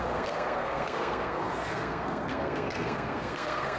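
Ice hockey play in an arena: a steady noisy din of skating and crowd, broken by several sharp clacks of sticks and puck.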